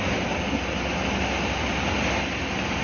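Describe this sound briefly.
State transport bus running along a road, heard from inside the front cabin.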